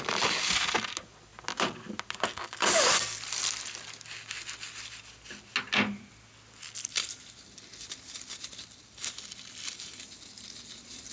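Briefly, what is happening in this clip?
Scissors snipping rubber balloons and the rubber tearing as they are cut open, in a series of short, irregular crackly bursts.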